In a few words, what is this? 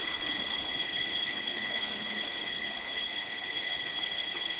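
whine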